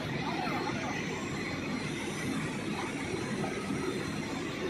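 Backhoe loader's diesel engine running steadily under load while its hydraulic arm holds and shifts a full bucket of earth, with a faint steady whine over the engine.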